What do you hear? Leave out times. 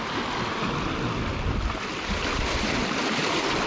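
Small sea waves washing in over boulders and pebbles.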